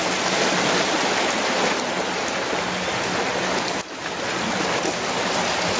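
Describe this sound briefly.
Sea surf washing on a rocky shore: a steady rush of water that breaks off and builds up again many times.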